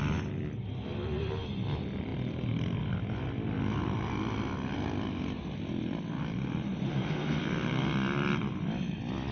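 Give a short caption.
Several pit bike engines racing on a dirt track, revving up and down in turn so that the pitch keeps rising and falling with throttle and gear changes.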